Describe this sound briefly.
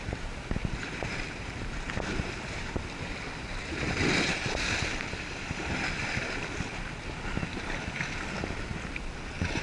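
Kayak paddle strokes splashing and dripping, with water lapping against the hull.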